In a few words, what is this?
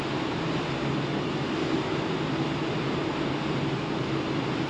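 wind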